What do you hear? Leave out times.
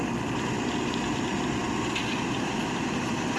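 JCB 3DX backhoe loader's diesel engine running steadily while the backhoe digs soil and swings to dump it into a tipper truck, with a few brief knocks from the bucket and arm.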